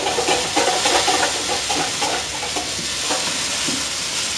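Steady sizzling from food cooking on the stovetop, with stirring in a pan.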